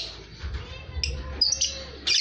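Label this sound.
lovebird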